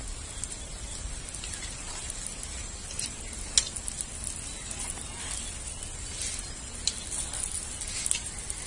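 Whole catla fish grilling on a wire mesh over charcoal: irregular crackles and pops from the coals and the fish's juices over a faint steady sizzle.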